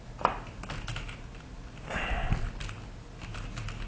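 Typing on a computer keyboard, a word deleted and another typed: scattered soft key presses, with one sharper click about half a second in.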